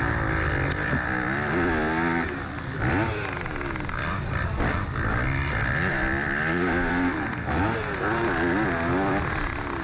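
Yamaha YZ250F four-stroke single-cylinder motocross engine under race load, revving up and dropping back again and again through the gears and corners.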